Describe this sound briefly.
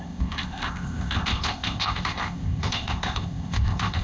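Typing on a computer keyboard.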